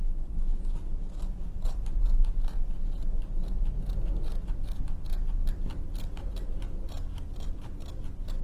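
Scissors snipping through the canvas of a diamond painting, trimming close along the edge of the drills: a steady run of short snips, a few a second, starting about a second in.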